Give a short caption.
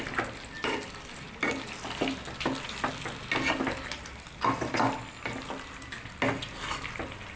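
Wooden spatula stirring and mashing cooked tapioca and chicken in a non-stick pan, irregular scrapes and taps against the pan, over faint sizzling.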